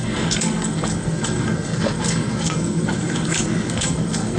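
Close-miked eating sounds of a person chewing rotisserie chicken: irregular wet clicks and lip-smacks, several a second, over a low steady hum.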